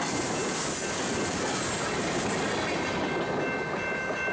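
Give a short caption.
Freight train of tank cars and steel-coil cars rolling past, with the steady rumble and rattle of wheels on the rails.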